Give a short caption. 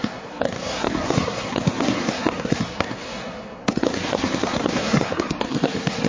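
Consumer aerial firework cakes firing rapidly.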